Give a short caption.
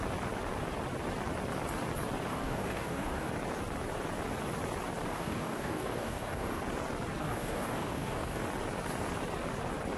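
Wind rushing over the microphone of a small handheld gimbal camera on a moving motorcycle, a steady noisy rush mixed with road noise.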